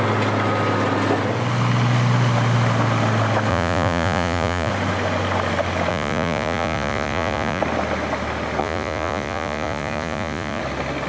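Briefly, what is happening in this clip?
Vintage farm tractor engines running loud while pulling a weight sled, heard across several abrupt cuts.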